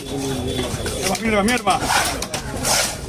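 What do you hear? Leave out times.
Voices talking.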